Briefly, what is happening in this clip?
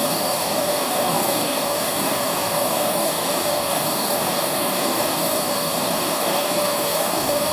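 Hotery HZ-8389 MAPP-style hand torch burning liquefied petroleum gas, its flame hissing steadily with a constant mid-pitched tone, while it heats a copper pipe joint for brazing.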